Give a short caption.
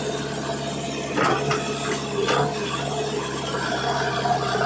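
JCB 3DX backhoe loader's diesel engine running steadily under hydraulic work, with scattered knocks from the bucket and falling soil.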